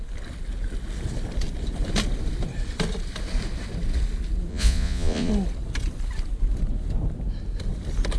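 Wind rumbling on the microphone, with a big musky thrashing and splashing at the side of the boat as the net goes under it; several sharp splashes stand out. A short falling voiced exclamation comes about five and a half seconds in.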